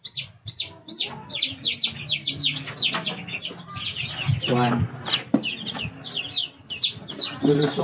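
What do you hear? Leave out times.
A crate of young heritage chicks peeping.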